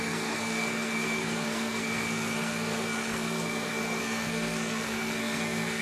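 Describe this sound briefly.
Two-spindle CNC automatic wood lathe running, its cutters turning two wooden walking sticks at once: a steady hum and a thin high whine over a hiss of cutting.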